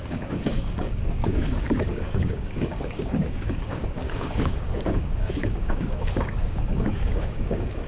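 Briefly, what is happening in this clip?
Harbour water lapping and slapping against small moored boats and the quay, with many small irregular knocks and splashes over a steady low rumble.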